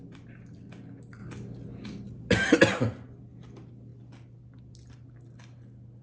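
A man coughs once, hard, about two and a half seconds in, for about half a second. He is queasy from the heat of a super-hot chili chip.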